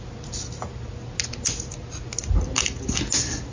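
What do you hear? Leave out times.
Small disc magnets clicking against each other and the aluminum tube as they are fed into it by hand: a scattered run of faint, sharp metallic clicks.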